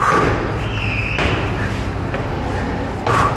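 Thuds and knocks on a wooden staircase and hatch frame as a man climbs through with a skateboard on his back, with a heavier thump near the end as the skateboard catches on the wood.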